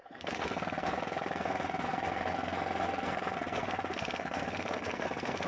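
Vire two-stroke marine engine starting up a fraction of a second in, catching at once and running steadily at low revs with a rapid, even firing beat. It is fitted with a defective ignition coil that breaks down only at higher revs, so at this low speed it runs without missing.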